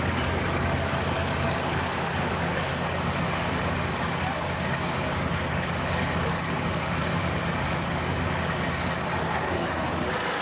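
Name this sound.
car engine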